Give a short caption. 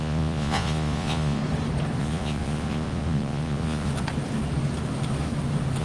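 A few light metallic clicks as a large wheel-type tube cutter is fitted and tightened around 6-inch copper rigid transmission line, over a steady low mechanical hum.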